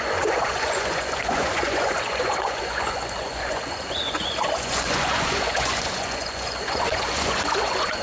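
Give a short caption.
Kayak paddles dipping and splashing in river water, in irregular strokes over the steady wash of the water.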